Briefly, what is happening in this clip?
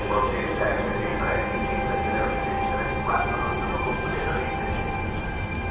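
Regional passenger train hauled by an FS E464 electric locomotive moving along the platform.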